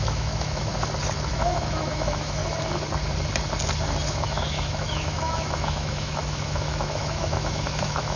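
Soup boiling hard in an aluminium pot, a steady bubbling, while a metal ladle dips in to skim off the foam with a few light clinks. A steady low hum runs underneath.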